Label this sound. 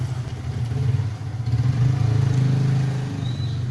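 vehicle engine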